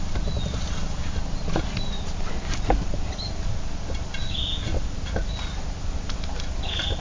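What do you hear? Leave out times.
Hands rubbing chili spice paste into whole raw fish on a steel tray: soft wet rubbing with scattered light taps and clicks.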